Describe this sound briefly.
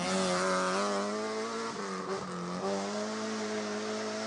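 Rally cars driven hard one after another on a loose dirt stage, engines revving high, with pitch dropping and climbing again through gear changes and lifts.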